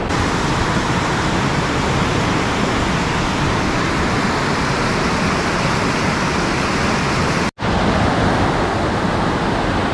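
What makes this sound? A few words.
river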